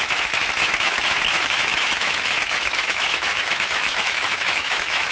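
Studio audience applauding with dense, steady clapping, as the band's last held chord dies away right at the start.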